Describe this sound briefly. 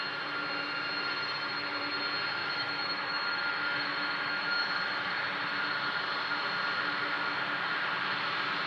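Boeing 747-400's four jet engines running at low taxi power: a steady rushing whine with a high, thin tone over it, growing slightly louder as the jet turns.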